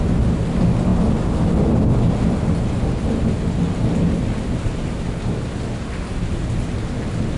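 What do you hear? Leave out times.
Rolling thunder with steady rain.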